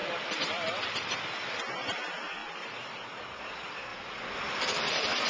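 City street traffic noise, with a van passing close to the microphone near the end and making it loudest there.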